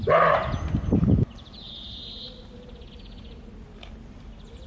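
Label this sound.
animal call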